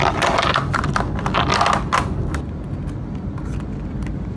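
A paper report in a black plastic comb binding being handled: a quick run of crisp clicks and paper rustles for about two and a half seconds as the comb spine and pages are worked, then only faint handling.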